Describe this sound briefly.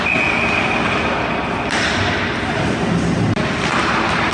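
Ice hockey game in an arena: a steady wash of skates and play on the ice, broken by several sharp knocks of sticks and puck.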